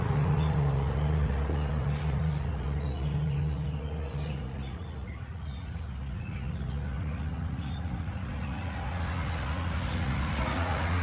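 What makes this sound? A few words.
engine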